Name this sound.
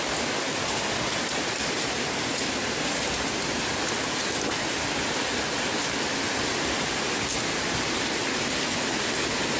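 ambient noise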